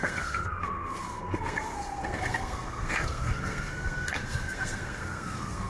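A siren wailing, a single tone rising and falling slowly about once every five seconds. A couple of short sharp knocks from a shovel blade digging into soil sound under it.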